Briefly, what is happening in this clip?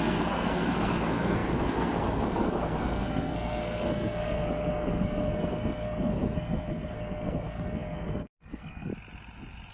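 Tractor diesel engines running steadily under load, pulling a cultivator through the soil.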